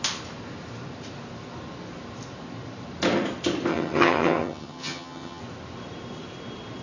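Marker knocking and scraping on a whiteboard as words are written: a sharp knock near the start, then a cluster of knocks and scrapes between about three and four and a half seconds in.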